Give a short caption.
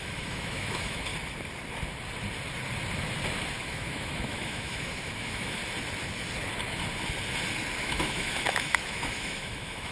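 A Hobie Cat catamaran sailing through chop: a steady rush of water along the hulls mixed with wind on the microphone.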